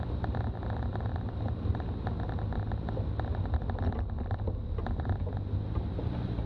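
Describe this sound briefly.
Toyota BJ40's diesel engine running steadily on the move, with wind and road noise.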